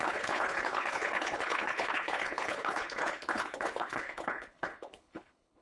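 Audience applauding, a dense patter of many hands clapping that thins to a few scattered claps and dies away about five seconds in.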